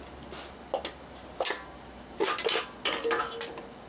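Metal engine parts clinking and knocking together as they are handled and set down: a scatter of sharp clinks, busiest in the middle, with a short ringing note a little after three seconds in.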